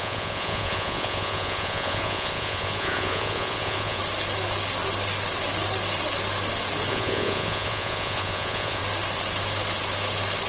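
Okra and mutton cooking in a pan on the stove: a steady hiss over a steady low hum. The sound cuts out for a moment near the end.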